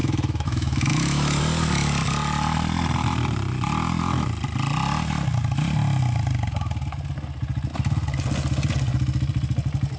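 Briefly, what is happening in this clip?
1995 Honda XR200's single-cylinder four-stroke engine pulling hard up a steep trail climb, its pitch rising and falling with the throttle, with scattered knocks and clatter from the bike over rough ground.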